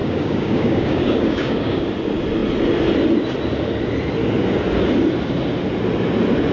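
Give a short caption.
Intermodal container freight train passing at speed.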